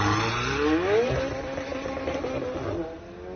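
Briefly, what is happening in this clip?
McLaren supercar engines revving up and down hard during drifts and donuts, with tyres squealing. Several separate clips follow one another with abrupt cuts between them.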